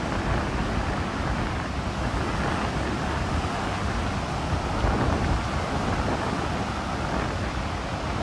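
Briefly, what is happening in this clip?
Wind buffeting the microphone with a low rumble over the steady wash of rough monsoon surf breaking on a sandy beach.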